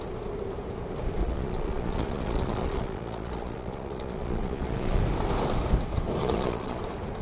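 Wind blowing in steady gusts, swelling louder about four and a half to five and a half seconds in.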